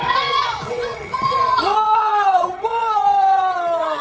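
Several young people's voices shouting and yelling, with long drawn-out cries whose pitch bends and falls; the longest starts about three seconds in and slides down.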